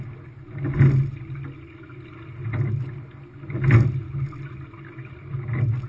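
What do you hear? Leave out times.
Quad sculling boat under way: the rowing stroke sets a steady rhythm of sharp knocks from the oars and oarlocks with a surge of water noise.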